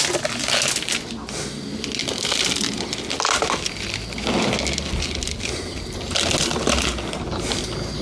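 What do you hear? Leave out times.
Potting soil mixed with clay pellets being tipped into a plastic pot and pressed down by gloved hands: irregular rustling and crunching, with a few louder knocks.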